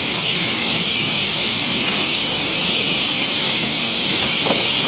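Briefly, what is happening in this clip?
Steady, faint high hiss of insects chirring in the riverside grass and reeds.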